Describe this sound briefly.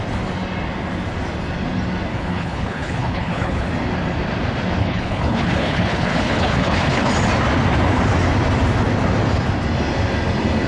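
Double-stack intermodal well cars of a freight train rolling steadily past, steel wheels running on the rails.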